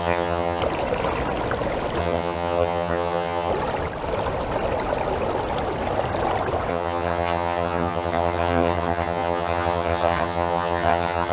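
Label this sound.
river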